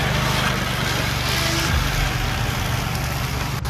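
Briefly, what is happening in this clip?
Walk-behind brush cutter's engine running steadily under load while it cuts through tall grass and brush, a constant low engine hum with a dense cutting noise over it.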